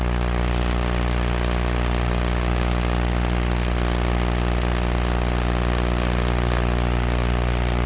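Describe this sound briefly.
Steady electrical hum and buzz, a low drone with many evenly spaced overtones, under a constant hiss. It is the noise floor of an old video recording that carries no other sound.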